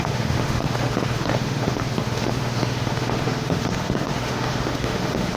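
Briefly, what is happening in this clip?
Steady monsoon rain falling on leaves and a wet brick path.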